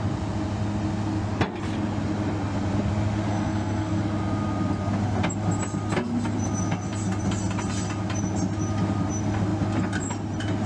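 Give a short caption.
The 6.7-litre six-cylinder turbo diesel of a Komatsu PC200LC-8 excavator running steadily under load, with repeated metallic clanks and a high, on-and-off squeal from the machine's moving steel parts.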